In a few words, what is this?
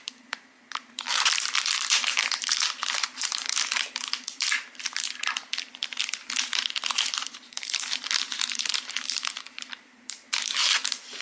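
plastic wrapper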